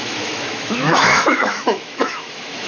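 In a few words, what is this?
cough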